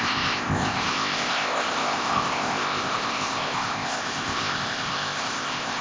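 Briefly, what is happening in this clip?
Helicopter engine and rotor running with a steady, loud noise.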